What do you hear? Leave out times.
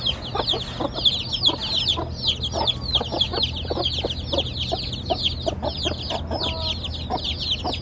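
A brood of Aseel chicks peeping nonstop in short, high, falling notes, with lower clucking from the hens among them.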